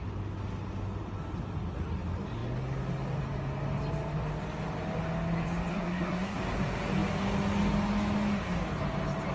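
Car engine running under way with wind and road noise in the open cabin; its note steps up about two and a half seconds in, climbs further, then drops back shortly before the end.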